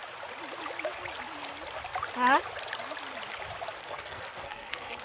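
Shallow river water running over rocks, a steady rush. About two seconds in comes a short rising vocal sound from a person, with soft humming before and after it.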